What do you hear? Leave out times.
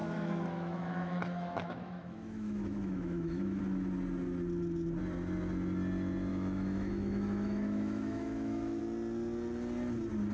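Lada 2102 race car's four-cylinder engine at high revs, heard from inside the cabin, its pitch dropping briefly and climbing again at each of several gear changes.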